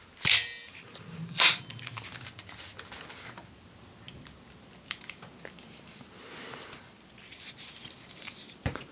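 Locking pliers snapping, two sharp metallic clicks about a second apart near the start, followed by a few faint clicks of metal handling as the pliers are clamped on the sword's pommel.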